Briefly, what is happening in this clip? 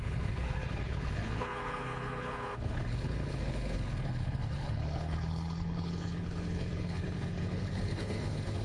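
Vehicle driving in traffic: a steady engine and road rumble.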